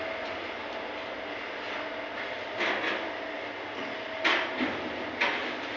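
Sheet-metal lid of a ribbon mixer being handled and opened, giving several sharp metallic clunks, the loudest two near the end, over a steady mechanical noise.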